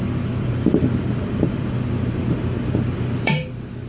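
A metal ladle serving curry into a ceramic bowl: a few soft knocks, then one sharp ringing clink of the ladle against the bowl about three and a half seconds in, over a steady low hum.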